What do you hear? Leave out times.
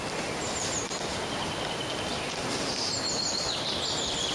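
Small songbirds singing faintly in the forest.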